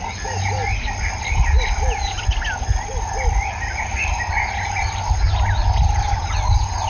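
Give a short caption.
Bird chorus: many short chirps and whistled calls over a steady droning chorus.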